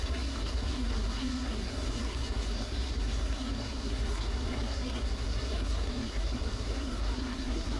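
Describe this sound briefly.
Goat liver cooking in a pan: a steady sizzling hiss over a low rumble.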